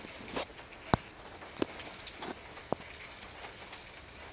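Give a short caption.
Steady hiss of rain falling on a surface.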